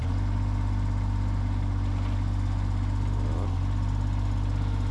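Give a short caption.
Small tractor's engine running steadily under work.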